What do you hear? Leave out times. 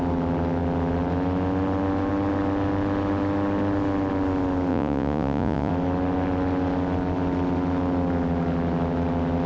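Paramotor engine and propeller running steadily in flight, its pitch drifting gently up and down a few times.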